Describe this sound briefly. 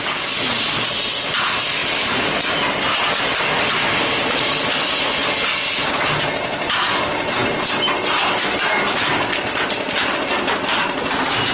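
Automatic paper-tube machinery for thermocouple tubes running: a dense, continuous mechanical clatter of rattling parts with many quick knocks, as the tubes are fed, rolled and conveyed.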